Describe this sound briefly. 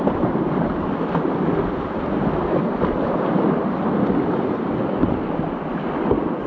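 Whitewater rapids rushing steadily around a kayak, with wind rumbling on the camera microphone.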